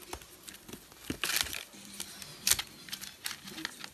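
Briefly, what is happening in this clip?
Newspaper crinkling and rustling under a kitten's paws and claws as she scrabbles about in a plastic pet carrier. It comes in short, irregular scuffles.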